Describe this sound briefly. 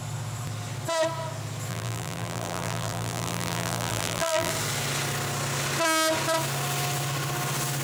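Diesel-electric locomotives of a heavy coal train passing.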